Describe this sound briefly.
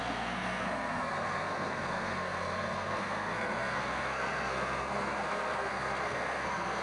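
A farm tractor's engine running steadily under load as it drives a rotary tiller through wet rice-field mud.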